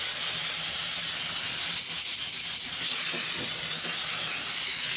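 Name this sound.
pressure washer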